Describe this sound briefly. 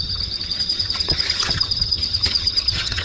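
Insects chorusing in a steady, high-pitched pulsing trill, with scattered close crackles and rustles of dry leaf litter underfoot.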